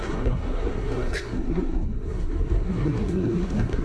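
Wind buffeting a body-worn camera's microphone: a loud, steady low rumble.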